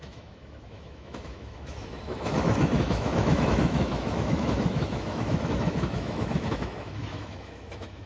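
JR Shikoku 2700 series diesel limited express passing at speed: it grows louder as it approaches, is loud for about four seconds as the cars go by, then fades away.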